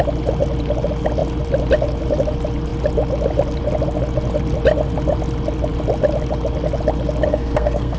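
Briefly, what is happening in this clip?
Aquarium water bubbling and trickling steadily, a fast, continuous run of small bubble pops over a low, steady hum.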